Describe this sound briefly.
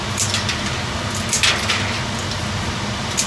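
Kitchen scissors snipping through dry bihon noodles.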